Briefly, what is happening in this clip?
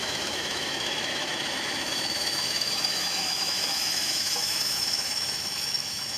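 A train of a pair of English Electric Class 20 diesel locomotives, LNER B1 steam locomotive 61306 Mayflower and coaches passing close by, its rumble swelling as the locomotives go past and easing as the coaches run away.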